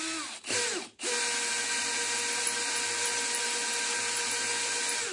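DeWalt 12V cordless drill on low speed boring a letter-D bit through a 3D-printed jig into a plastic intake manifold's nitrous bung. Two short bursts to start the hole, then a steady run of about four seconds whose whine drops away as the drill winds down near the end.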